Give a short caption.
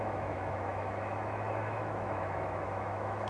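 Steady drone of machinery from a large industrial building: a constant rushing noise with a low hum beneath it, the noise nuisance being documented.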